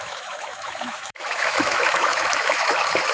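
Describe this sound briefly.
Shallow stream running and trickling over rocks, a steady rush of water.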